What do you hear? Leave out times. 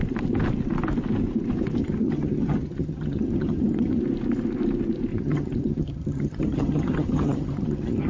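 Electric mountain bike riding fast over a dirt forest trail: a steady low rumble of tyres on the ground, with frequent clatters and knocks as the bike goes over roots and bumps.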